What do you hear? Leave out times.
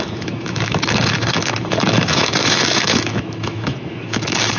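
Thin clear plastic bags crinkling and rustling as hands open them and pull out small plastic figure parts, in irregular bursts with a few sharp clicks.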